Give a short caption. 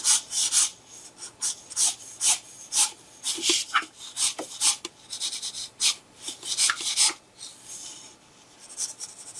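Felt-tip marker strokes rubbing and scratching across newsprint paper: a quick, irregular series of short strokes.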